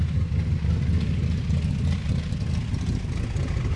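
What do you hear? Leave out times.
Chevrolet 400 small-block V8, bored to a 408 stroker, idling steadily and loudly through straight exhaust pipes with little cherry bomb mufflers.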